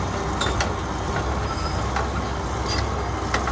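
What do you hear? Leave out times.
Liebherr 954 crawler excavator's diesel engine running steadily as the machine tracks forward onto a lowboy trailer, with irregular clanks and knocks from its steel track chains. A thin steady whine joins in during the later part.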